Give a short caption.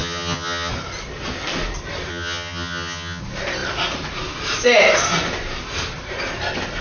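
Two people breathing hard and panting through a set of bodyweight squats.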